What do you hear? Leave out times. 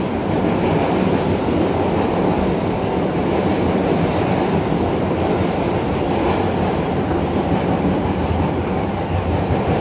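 Inside an R160 subway car running at speed between stations: a steady, loud rumble of steel wheels on rail and car-body noise, with a few faint clicks.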